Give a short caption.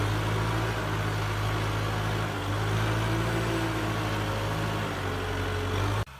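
Kubota farm tractor's diesel engine running while it works brush-covered ground.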